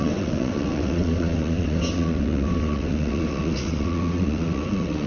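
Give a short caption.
Heavy diesel trucks running slowly in low gear, with a truck's reversing beeper giving a steady train of short, high beeps throughout.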